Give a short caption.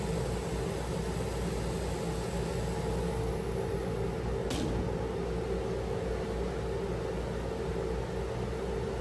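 A laser cutter running while it cuts acoustic foam.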